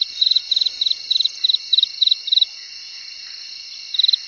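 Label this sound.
cricket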